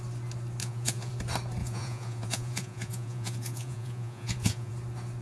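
Irregular light clicks and taps of plastic and a screwdriver as a laptop battery is freed and lifted out of its bay, over a steady low hum.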